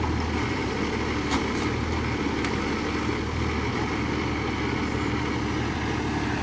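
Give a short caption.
Valtra 8350 tractor's six-cylinder diesel running steadily at working speed, driving the hydraulics of a Palms 12D forestry trailer crane as it handles logs, its pitch sagging and recovering slightly as the crane works.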